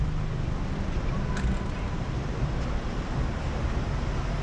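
Steady city traffic noise with wind rumbling over the microphone as an e-bike rides through street traffic.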